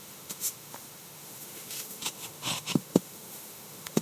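Phone being handled and set in place: faint rustles, then two sharp knocks close together about three seconds in.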